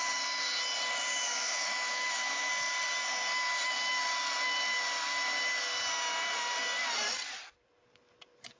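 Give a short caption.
Chainsaw running steadily while cutting into a wooden board, removing the outer edge material down to the depth of the letters.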